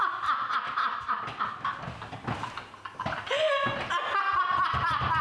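Two men laughing loudly and helplessly together.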